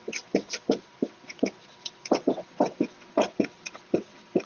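Dry-erase marker writing on a whiteboard: a run of short, quick marker strokes at irregular spacing, about four a second, as letters are written out.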